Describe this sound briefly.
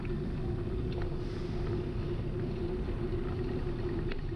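Continuous wind buffeting and road rumble from a camera carried on a moving bicycle, with a steady hum throughout and scattered small rattles and clicks.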